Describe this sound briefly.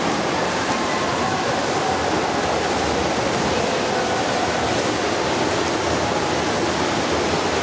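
Continuous splashing of swimmers swimming butterfly in an indoor pool, heard as a steady rushing wash of water without distinct separate strokes.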